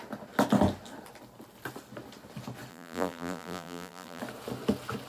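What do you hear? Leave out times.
Hands opening a cardboard box and handling the packaging: a run of small taps, clicks and rustles.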